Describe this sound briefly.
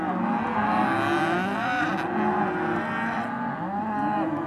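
A large herd of Hereford calves bawling at weaning: a continuous chorus of many overlapping moos.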